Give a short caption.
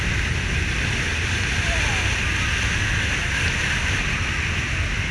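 Wind rushing over the microphone and the Intamin hyper coaster train running at speed on its steel track, a steady loud roar with a low rumble.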